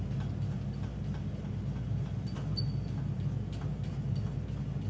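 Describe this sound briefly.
Steady low room hum with faint, scattered light clicks.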